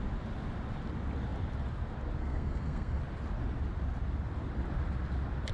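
Steady low outdoor rumble with a hiss above it, and one short click about three-quarters of the way through.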